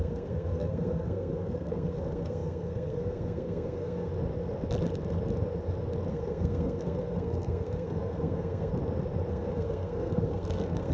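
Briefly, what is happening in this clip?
Steady wind noise over the microphone and road-bike tyres humming on asphalt at a little over 30 km/h, with a few faint ticks.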